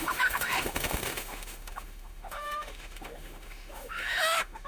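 Native chickens clucking and squawking, with a loud scuffling burst in the first second and one loud, harsh squawk near the end.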